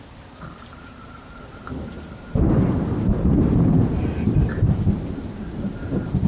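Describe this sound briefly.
Rain falling.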